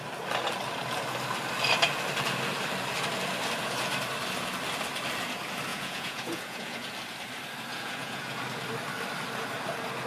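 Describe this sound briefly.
Model railway train running on the layout's track: a small electric motor whirring and the wheels rattling and clicking over the rail joints.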